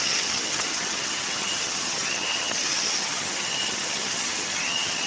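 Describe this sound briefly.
Tropical forest ambience: a steady hiss.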